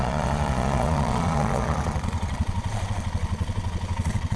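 ATV engine idling up close: a steady, fast low putter that drops slightly in pitch about one and a half seconds in.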